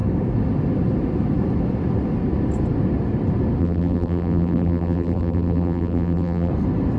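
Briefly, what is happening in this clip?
Cabin noise of an Airbus A320ceo on approach, heard beside the wing: the turbofan engines and rushing air make a steady, even rumble, with faint steady tones above it.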